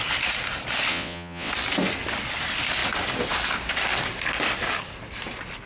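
Sheets of loose paper rustling and shuffling quietly as they are handled and sorted, with irregular crisp rustles, dying down near the end.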